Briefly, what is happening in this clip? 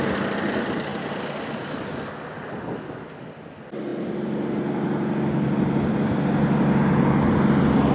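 Heavy diesel trucks on a wet road: a Scania stock truck and trailer passes close with engine and tyre hiss, and the noise fades as it goes away.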